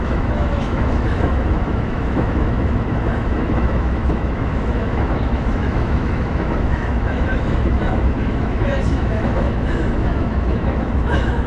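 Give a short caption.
Sotetsu commuter train running at about 60 km/h, heard from inside the car: a steady rolling rumble of wheels on rail.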